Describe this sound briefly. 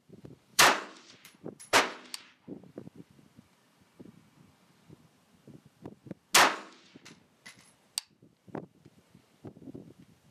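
Sig Sauer 516 piston-driven AR-style rifle in 5.56 firing six single shots at uneven intervals.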